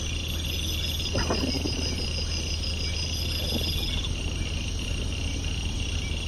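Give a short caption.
Night insects chirping.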